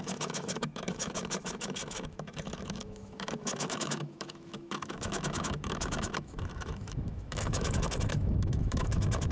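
Ratchet wrench clicking in rapid runs with short pauses, as the 7 mm hex nuts holding the plastic lower engine cover are undone.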